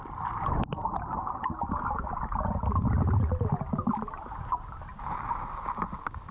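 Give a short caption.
Muffled underwater water noise heard through a camera's waterproof housing.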